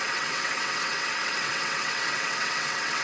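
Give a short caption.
Milling machine running while a 1/8-inch end mill cuts a clearance slot into a brass part: a steady hiss with a constant high whine that does not change throughout.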